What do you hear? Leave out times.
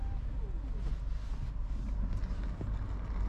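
Low, steady rumble of a Tesla rolling slowly, heard from inside the cabin: electric, so mainly tyre and road noise.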